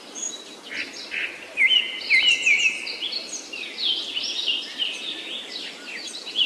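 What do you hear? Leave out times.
Several birds chirping and singing.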